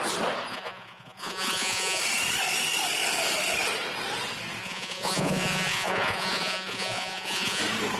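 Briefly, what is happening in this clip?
Radio-controlled monster trucks' motors whining, rising and falling in pitch as they speed up and slow down, with frequent sharp knocks as the trucks hit ramps, land jumps and bump into one another.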